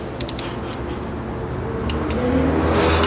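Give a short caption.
Ratchet torque wrench working the water pump bolts: scattered single metallic clicks and a few short runs of quick ratchet ticks as the bolts are run in and taken to the first-stage 5 Nm.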